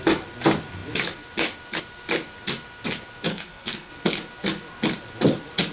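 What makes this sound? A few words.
foam carving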